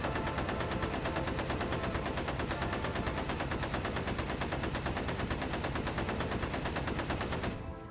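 Sustained rapid machine-gun fire, a fast unbroken run of shots that cuts off suddenly just before the end.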